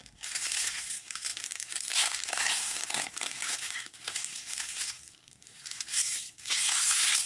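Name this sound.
foil wrapper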